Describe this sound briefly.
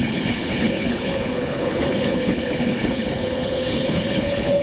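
Class 390 Pendolino electric train pulling away and accelerating past, its wheels rolling on the rails.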